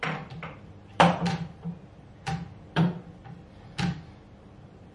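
A wire cake cooling rack knocking and clinking against the floor of a glass display cabinet and the heat mat as it is set down and shifted into place: about eight irregular sharp knocks, the loudest about a second in.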